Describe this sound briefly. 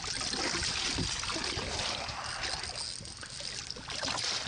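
Wind buffeting the microphone over choppy lake water from an open boat.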